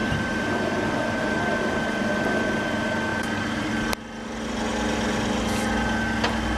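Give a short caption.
Ziersch & Baltrusch FS 4-20T profile grinder running under power with a steady machine hum and a high whine, broken by a few sharp clicks.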